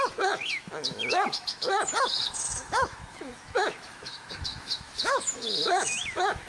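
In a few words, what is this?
dog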